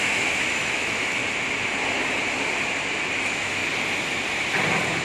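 Steady, even hiss of factory machinery noise, with a faint knock about four and a half seconds in.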